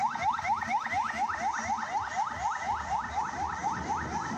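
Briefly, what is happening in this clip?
Police vehicle siren in fast yelp mode.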